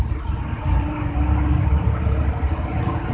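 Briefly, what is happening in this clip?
Hino AK8 bus's diesel engine running with road rumble, the low engine note swelling a few times.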